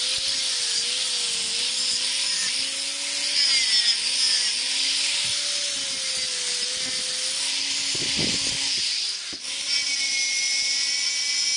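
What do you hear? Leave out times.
Angle grinder with a thin abrasive disc grinding a metal piece clamped in a vise, running steadily with a high whine.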